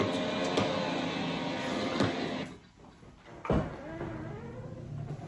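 Gas leaf blower running steadily for about three seconds, then stopping suddenly, followed by a single sharp knock about a second later.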